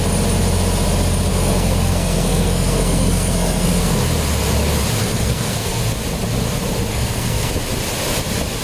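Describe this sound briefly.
Canal passenger boat's big inboard diesel engine running loud and steady under way.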